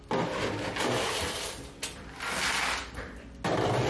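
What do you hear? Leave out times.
Grain being scooped from a metal bin and poured into a plastic bucket: several rattling, hissing pours and scoop scrapes in quick succession.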